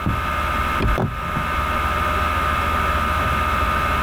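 Steady electrical hum with a constant high whine running underneath, broken by a short click about a quarter second in and a brief louder sound about a second in.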